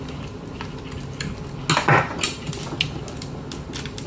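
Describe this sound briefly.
Small clicks and scrapes of a screwdriver and tiny screws as a Trimline telephone's dial is screwed back into the handset.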